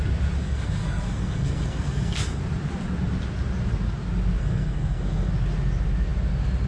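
Wind buffeting the microphone in a steady low rumble while a pop-up dome tent is handled. One sharp click about two seconds in, from the tent's frame or fittings.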